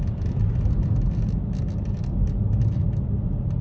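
Ford Mondeo ST220 with its 3.0 V6 running at a steady pace, heard from inside the cabin, with a steady low rumble of tyres on cobblestone paving. Irregular light clicks and rattles are scattered throughout.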